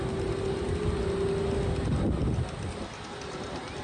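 Disney Skyliner gondola cabins moving through the station on its drive machinery: a steady mechanical rumble with a held tone for the first two seconds, and a louder rumbling swell a little past halfway as a cabin passes.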